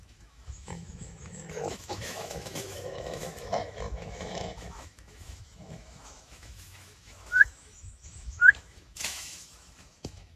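Wild boar in distress under a Komodo dragon's attack, with a few seconds of rough, low animal noise, then two short, sharp, high-pitched squeals about a second apart, the loudest sounds.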